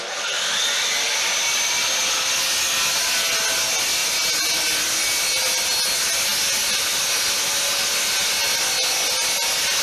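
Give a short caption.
DeWalt sliding compound miter saw (chop saw) starting up and running steadily while its blade cuts wood.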